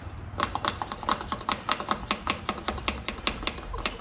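SeaSucker vacuum mount's plunger pump being worked by hand, a rapid run of small clicks, several a second, starting about half a second in. The pumping draws the suction cup down onto the roof glass, and is done until the orange warning band on the plunger disappears, which shows full vacuum.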